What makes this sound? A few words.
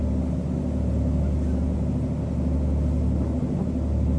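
engine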